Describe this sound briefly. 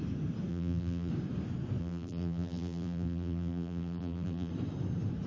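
MBTA Red Line subway train running, a steady low rumble heard from inside the car.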